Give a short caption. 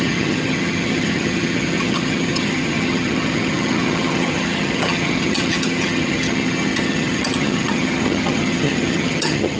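A steady background hum.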